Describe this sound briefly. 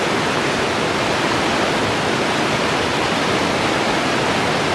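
Waterfall rushing steadily as it cascades over granite slabs.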